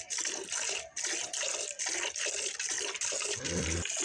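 Cow being milked by hand: streams of milk squirting into a metal pot already full of frothy milk, a rhythmic splashing about two to three squirts a second.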